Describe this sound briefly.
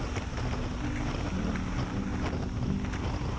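Motorcycle riding at about 70 mph, the rush of wind on the microphone over the engine and road noise.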